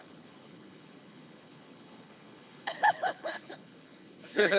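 People laughing in two short bursts, about three seconds in and again near the end, over a steady background hiss.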